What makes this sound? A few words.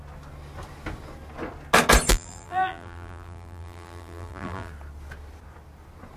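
airsoft gun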